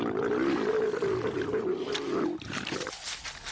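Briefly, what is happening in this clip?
Leopards snarling and growling.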